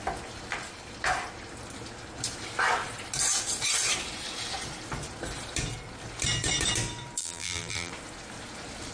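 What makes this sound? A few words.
ladle stirring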